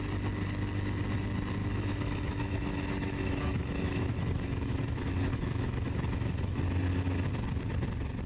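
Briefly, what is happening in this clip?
Rans Coyote ultralight's engine and propeller droning steadily, heard from inside the cockpit.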